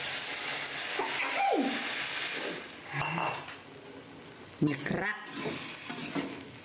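Water poured into a hot oiled wok of stir-fried luffa, bean sprouts and tofu sizzles loudly, the sizzle falling away after about three seconds, while a metal spatula stirs and scrapes the pan. The water is added so the vegetables don't scorch.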